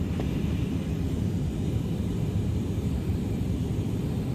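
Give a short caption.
Steady in-cabin roar of an Airbus A319 in flight, heard from a seat behind the wing: an even, low rumble of its IAE V2500 turbofan engines and the airflow around the fuselage.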